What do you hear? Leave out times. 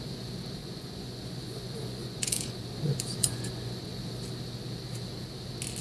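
Light, sharp clicks and taps of small lock pins and the Mul-T-Lock cylinder being handled, as the pins are taken out of the cylinder and set into a pin tray.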